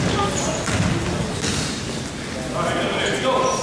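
A basketball bouncing on a hardwood gym floor, a few dribbles about a second apart, with voices of players and spectators in the large hall.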